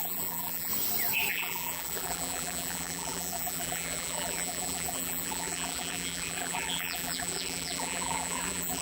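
Birds calling: a short rapid run of pulses repeating about once a second, with scattered higher chirps, one louder about a second in. A thin steady high tone runs behind them.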